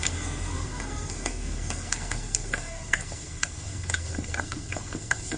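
Metal spoon stirring a drink in a glass tumbler, clinking against the glass in quick, irregular light taps.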